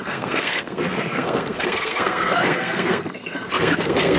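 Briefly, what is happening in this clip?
Electric motors and geartrains of 1/10-scale RC rock-crawler trucks whining as they crawl over rock, with tyres scrabbling and stones scraping. The sound breaks off abruptly a few times.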